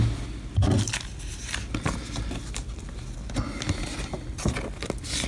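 Trading cards being handled and thin clear plastic crinkling, with two sharp card snaps in the first second and scattered faint rustles and ticks after.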